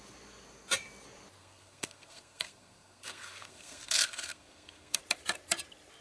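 A series of irregular sharp knocks and clicks, with a quick cluster of taps about three and a half seconds in and several more a second later, over a faint steady hum.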